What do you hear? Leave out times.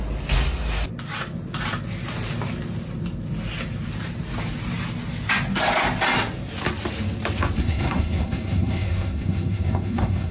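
Handling noise: rubbing and scattered light knocks.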